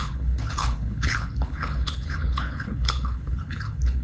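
A person biting into and chewing a crisp tortilla chip: a run of irregular crunches, about four a second.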